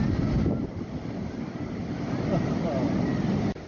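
Wind buffeting the microphone over the rumble of breaking surf, dropping in level about half a second in.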